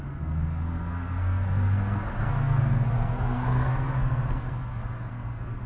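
Road traffic: a vehicle passing on the road outside, a low engine hum with tyre hiss that swells in the middle and then fades.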